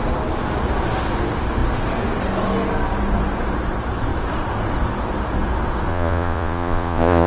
1965 Main Street, VIVO Media Arts Centre, Preparing the Gallery
Preparing the small gallery at VIVO. Recorded from the large studio, facing Main Street